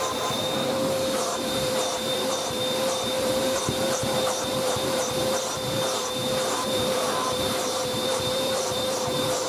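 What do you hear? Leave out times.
Beaumark BM222 V600 TinyTurbo handheld vacuum cleaner running steadily with a high motor whine, its bare extension hose sucking at a carpet. Light scratchy ticks come through as the hose end rubs over the pile.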